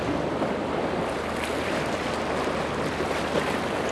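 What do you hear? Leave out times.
Waves and surf rushing, with boat engines running under the water noise.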